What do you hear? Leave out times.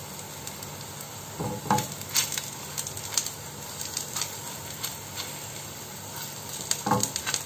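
Bread slice coated with semolina batter sizzling steadily on a nonstick tawa over a low gas flame, while a steel spoon spreads batter over its top side with scattered scrapes and light taps.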